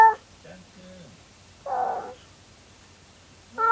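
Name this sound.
cat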